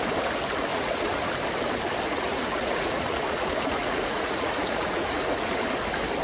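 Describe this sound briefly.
Spring-fed stream babbling steadily, with now and then a brief louder splash.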